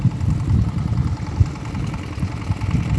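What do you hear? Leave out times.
Wind buffeting the microphone: an irregular low rumble that rises and falls in gusts.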